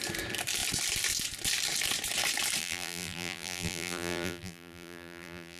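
Foil trading-card booster pack wrapper crinkling as it is handled and opened, a busy crackle with small snaps that stops about three and a half seconds in.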